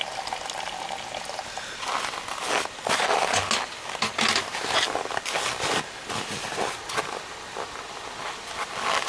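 Boiling water poured from a kettle into a plastic jug, a faint steady hiss and trickle. Then a run of irregular crunches and knocks as the man moves over hard-packed snow. Just before the end comes a brief rush as the hot water is flung into −18 °C air and flash-freezes into a cloud.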